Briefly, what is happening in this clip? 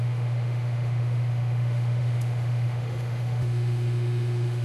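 Knife chopping on a wooden cutting board.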